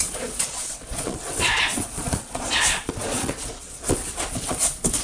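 Cardboard box being opened by hand: flaps lifted and folded back, with irregular scraping and rustling and light knocks.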